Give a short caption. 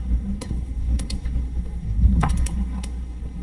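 Computer mouse clicking.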